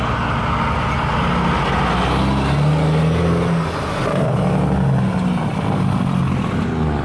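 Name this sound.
truck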